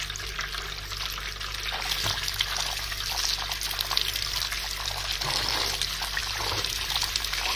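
Tap water running in a steady stream and splashing onto vegetables in a plastic colander as a hand rubs and turns them, with a few small knocks of the produce.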